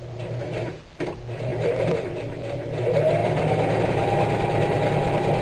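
Singer electric sewing machine stitching a seam. Its motor whine rises as it speeds up, holds steady, then falls as it slows and stops near the end, with a short break about a second in.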